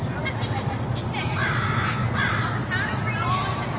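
Birds calling outdoors: two or three harsh, raspy calls in the middle, with a few short chirps around them, over a steady low hum.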